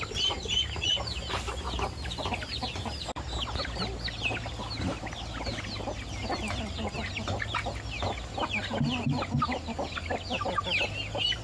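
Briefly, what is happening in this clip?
Chickens calling: a steady chorus of short, high, falling chirps and trills.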